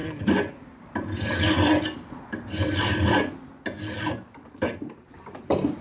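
Hand file rasping across the edge of a steel saw-blade knife blank clamped in a bench vise, in a series of strokes about one a second, rough-shaping the handle by knocking down high spots and rounding its corners.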